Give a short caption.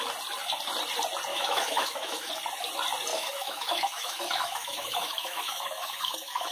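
Tap water pouring in a steady stream into a wash basin already full of water, splashing and bubbling.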